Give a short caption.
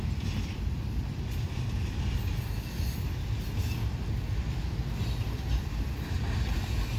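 Freight train of double-stack container cars rolling past at close range.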